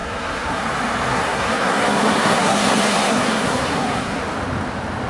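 A car driving past: a rush of road noise that swells to its loudest about halfway through, then fades away.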